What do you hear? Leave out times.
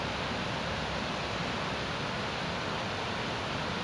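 Steady, even rushing hiss that holds the same level throughout.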